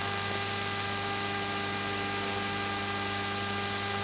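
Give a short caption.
Steady electrical hum and hiss in the keyboard's audio line with no notes playing.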